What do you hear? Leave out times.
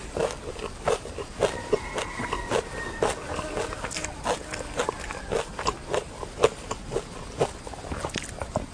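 Close-miked chewing of crunchy spicy chicken-feet salad (tam lep mue nang), with many quick, irregular crunches and bites.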